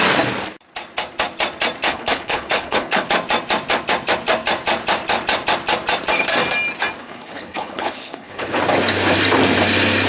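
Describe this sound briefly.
Indeco hydraulic hammer on an excavator breaking rock.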